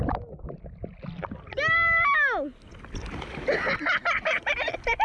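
Water splashing and sloshing close around a camera held at the surface. About two seconds in there is a long, high yell that drops in pitch as it ends, then splashing as someone flips backwards off an inflatable paddle board into shallow water.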